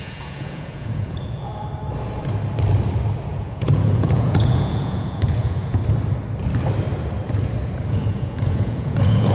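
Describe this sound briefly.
A basketball being dribbled on an indoor gym floor.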